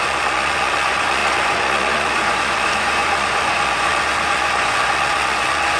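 Tracked excavator's engine running steadily as the machine works its boom and bucket.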